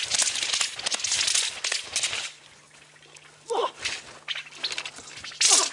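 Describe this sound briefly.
Swishes and sharp snaps from a Shaolin broadsword (dao) form being performed, with three short sounds that drop quickly in pitch.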